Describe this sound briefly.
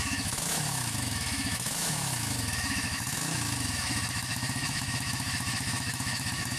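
Aermacchi racing motorcycle's horizontal single-cylinder engine being started.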